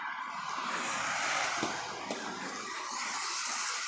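Steady rushing noise of road traffic that eases slightly after a couple of seconds, with two faint clicks near the middle.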